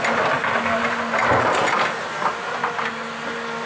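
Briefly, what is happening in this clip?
Diesel engine of a CAT tracked hydraulic excavator running loudly under load as its bucket digs into a gravel road.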